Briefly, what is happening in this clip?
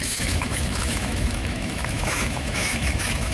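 Dry fallen leaves rustling and crackling in short, irregular bursts as macaques rummage and pick through them on a concrete step.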